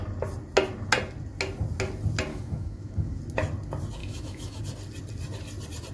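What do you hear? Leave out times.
Wooden spoon scraping and knocking against the bottom of a pan while stirring butter as it melts.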